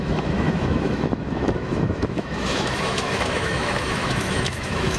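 Freight train of tank and hopper cars rolling along the track, a steady heavy rumble of wheels on rails, with a faint high wheel squeal joining about halfway through.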